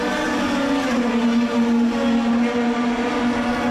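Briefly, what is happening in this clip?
IndyCar race cars' twin-turbocharged 2.2-litre V6 engines running hard through the road course, one after another, with no break.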